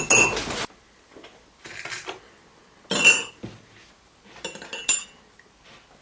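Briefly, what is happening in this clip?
Teaspoon stirring coffee in a small porcelain cup.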